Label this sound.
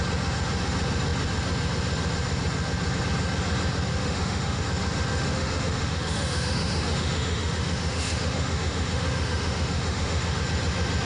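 diesel locomotive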